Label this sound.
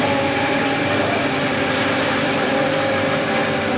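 boat engine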